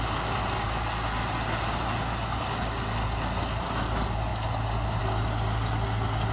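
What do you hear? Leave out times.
Heavy diesel engine of earthmoving machinery running steadily.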